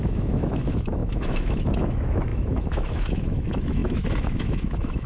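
Loud wind buffeting on the microphone during a fast mountain-bike descent, with the tyres rolling over a dirt trail and the bike rattling over bumps in many short clicks and knocks.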